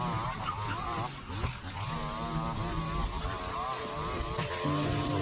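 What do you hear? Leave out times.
String trimmer running and cutting long grass, its whine wavering up and down in pitch as the head swings through the grass.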